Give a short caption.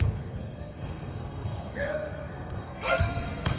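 Volleyball rally in an echoing gym: the ball is struck and hits the wooden floor in sharp smacks, several times over, while players shout calls.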